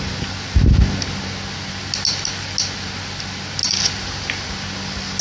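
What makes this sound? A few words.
computer mouse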